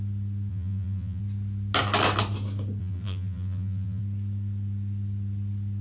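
Steady low hum at two pitches under the whole stretch. A short clatter of small hard objects being handled comes about one and a half seconds in, and a light tap near the end.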